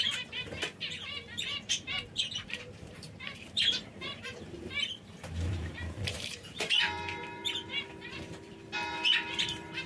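Aviary canaries chirping with quick, repeated short calls, along with wing flutters. From about seven seconds in, held bell-like tones at a steady pitch come in, in two or three sustained chords.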